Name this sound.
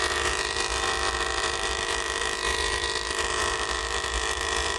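dog clippers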